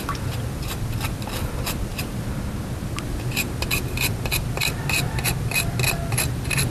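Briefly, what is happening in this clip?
A sea urchin's spines being scrubbed and scraped off with a small hand-held tool: a long run of rapid, scratchy strokes.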